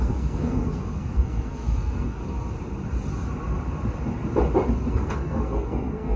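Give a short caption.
Odakyu 1000-series electric train running on the line, heard from inside the cab: a steady low rumble of wheels and traction equipment.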